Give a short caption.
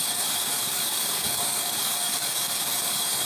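Large vertical band saw running steadily: an even mechanical hum with a constant high hiss.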